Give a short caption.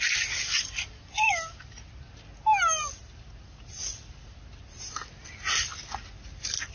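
Pig-tailed macaque eating ripe mango.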